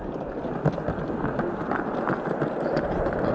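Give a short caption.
Gauge 1 model trains running along the garden track past the microphone, their wheels running on the rails. The first train swells and fades.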